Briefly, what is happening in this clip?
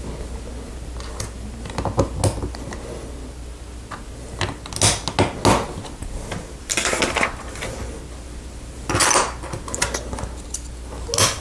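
Plastic LEGO bricks being handled and snapped onto a baseplate: irregular sharp clicks and light clatter.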